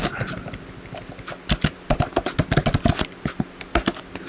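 Typing on a computer keyboard: a few keystrokes, a pause of about a second, then a quick run of keystrokes and a few more near the end.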